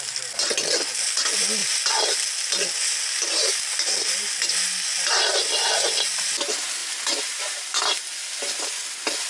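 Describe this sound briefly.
Food frying and sizzling in a hot pan while it is stirred, with repeated scraping strokes of the stirring utensil.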